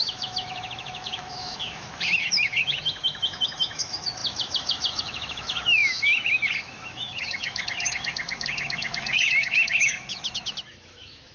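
Several songbirds singing: rapid trills, chirps and whistled glides, overlapping at times, which stop about ten and a half seconds in.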